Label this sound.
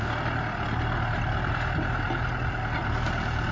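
tractor engine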